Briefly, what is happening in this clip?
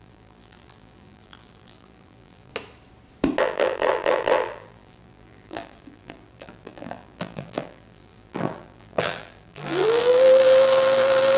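Hands handling a bagless upright vacuum's plastic dust cup: scattered clicks and taps.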